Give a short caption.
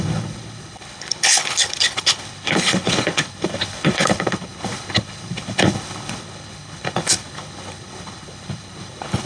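Wooden boards being handled and set down on a workbench: scattered knocks and clatters, a few louder than the rest.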